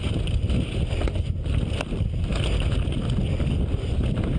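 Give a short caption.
A downhill mountain bike descending fast over rough dirt and rock: steady wind rush over the helmet-camera microphone, with tyre noise on loose ground and frequent clattering knocks from the bike.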